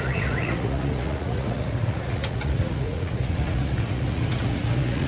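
Busy street ambience: a steady low rumble of road traffic, with a couple of faint clicks.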